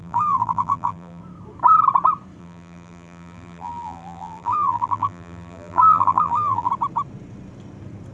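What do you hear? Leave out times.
Zebra dove (perkutut) cooing.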